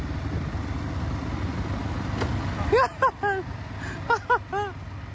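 ATV engines running at low speed with a steady low rumble. About three seconds in and again about four and a half seconds in come two quick groups of short, loud, rising-and-falling calls, three notes each.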